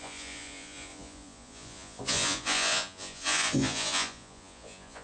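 A person sitting down close to the microphone: a run of short rustling scrapes from clothing and handling starting about two seconds in, with one dull thump among them.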